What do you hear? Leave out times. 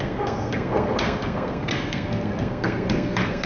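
Wooden paddle slapping and tapping soft clay pieces laid on a wooden board: an irregular run of sharp smacks and taps.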